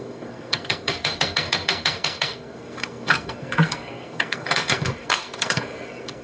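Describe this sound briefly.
Plastic clicks and knocks as a food processor's bowl and lid are handled, including a quick even run of about a dozen clicks.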